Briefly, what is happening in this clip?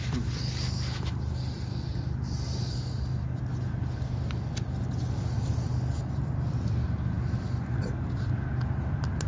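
Steady low rumble of highway traffic, with a few light clicks as the phone is handled.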